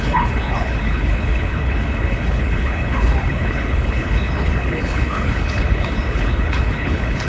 Rhinstraße, Berlin, Germany - Under the pipes - a surreal soundscape as the light fades
Deutschland, 18 December, ~16:00